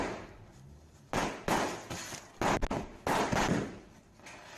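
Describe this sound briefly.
A string of small local firecrackers (laadi) going off on the ground.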